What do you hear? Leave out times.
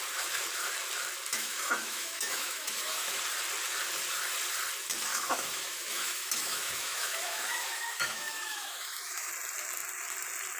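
Onions, tomatoes and ginger-garlic paste sizzling steadily in hot oil in a kadai while being stirred, with a metal spatula scraping and clicking against the pan now and then. It is the masala being fried down (kashano) before the spices go in.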